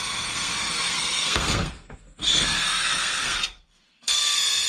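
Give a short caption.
Cordless drill boring holes through an aluminium spar web and wing-root attachment bracket, running in several bursts with short stops between.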